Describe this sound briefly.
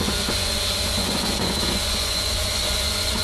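3DR Iris+ quadcopter's electric motors and propellers in flight, a steady hum with a high whine, heard under hiss from the onboard camera's analog video link. A few faint clicks sound along the way.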